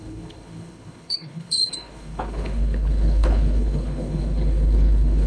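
A few short high squeaks, then a deep, loud rumble that swells in about one and a half seconds in and holds steady, with two sharp knocks over it.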